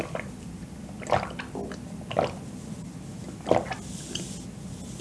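A person drinking milk from a glass in big mouthfuls: about six gulps and swallows, coming at irregular intervals of a second or so.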